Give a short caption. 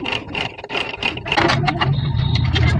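Scattered light metallic clicks and knocks of hand tools working on a Yamaha RX100 motorcycle's engine and gear-lever parts, irregular and unevenly loud.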